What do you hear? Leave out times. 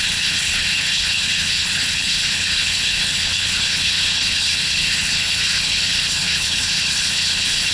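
Pressure-washer jet spraying steadily onto a fiberglass boat deck to blast off old vinyl wrap adhesive: a continuous hiss, with a steady low hum underneath.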